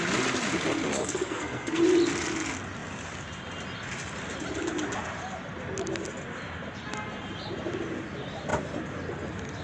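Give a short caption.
Birds cooing.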